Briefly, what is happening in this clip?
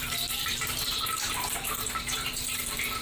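Coconut milk dripping and trickling through a plastic sieve into a metal pot as wet grated coconut is squeezed by hand.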